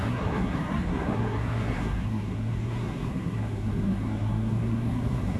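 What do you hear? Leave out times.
Ford Endeavour SUV accelerating hard from a standstill, heard inside the cabin.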